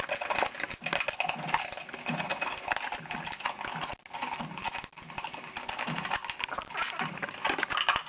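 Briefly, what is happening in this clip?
Two-liter plastic soda bottle crackling and crinkling as an X-Acto knife cuts all the way around it, a dense run of small sharp clicks.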